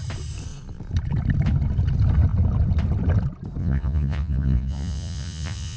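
Scuba diver breathing through a regulator underwater: a hissing inhale near the start and again near the end, with a low bubbling rumble of exhaled air in between. A few light clicks come through as well.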